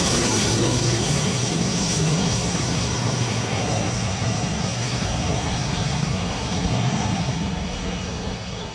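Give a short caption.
InterCity express train of Mark 3 coaches passing at speed.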